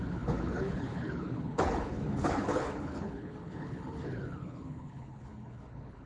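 White GMC WX64 garbage truck's diesel engine revving up and down, its pitch rising and falling in slow swells. There are two short, loud noisy bursts about two seconds in, and the sound eases off toward the end.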